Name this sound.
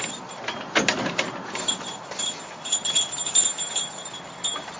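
bell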